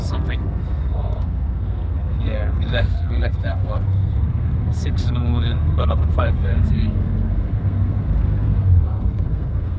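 Vehicle cabin noise on a rough dirt road: a loud, steady low engine and road rumble, with voices talking over it. The rumble stops abruptly near the end.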